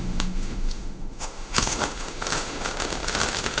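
Rustling, crinkling handling noise: a scatter of short crackles, loudest about two seconds in.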